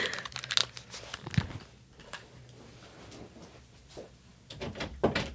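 Handling noise of headphones being pulled off close to the microphone, then scattered knocks, clicks and shuffles of a person getting up from a chair and moving about a small room. A low thump comes about one and a half seconds in, and a louder cluster of knocks and rustles comes near the end.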